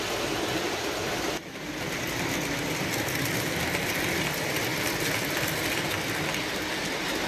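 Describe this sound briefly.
Lionel O-gauge model trains running on three-rail track: a steady rolling rumble and hiss of wheels on steel rails.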